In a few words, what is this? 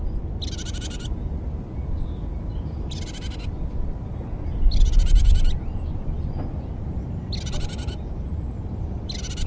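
animal call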